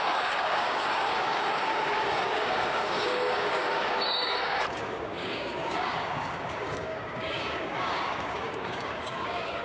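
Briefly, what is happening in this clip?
Basketball game sound in an arena: crowd noise and voices, with the ball bouncing on the hardwood court.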